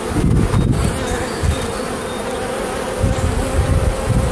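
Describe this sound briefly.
A mass of honey bees buzzing around an open hive frame, a steady hum throughout.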